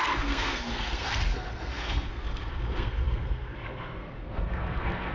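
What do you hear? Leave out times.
Jet engines of four Blue Angels F/A-18 jets flying past in formation: a steady roar and rumble.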